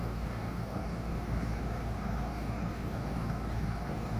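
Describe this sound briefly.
Tractor engine running steadily while it powers a Kuhn Euromix I vertical feed mixer wagon unloading chopped grass feed, with the wagon's machinery noise on top.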